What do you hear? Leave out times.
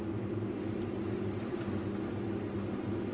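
Warm spiced milk poured from a saucepan through a stainless-steel mesh strainer into a bowl, faint under a steady low background hum.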